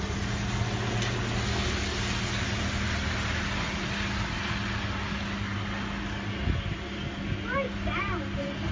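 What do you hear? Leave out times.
Steady low electrical hum from coin-operated kiddie rides, over a noisy shop background.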